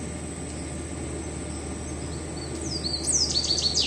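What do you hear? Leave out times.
Male American goldfinch calling from a perch.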